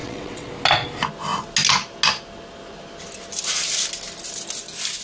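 Heavy lid of a black pot lifted off, with a few sharp knocks and clinks about one to two seconds in, then aluminium foil crinkling as it is handled and peeled back from the pot's rim.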